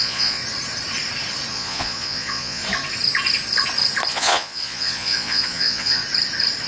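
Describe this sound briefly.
Crickets chirping.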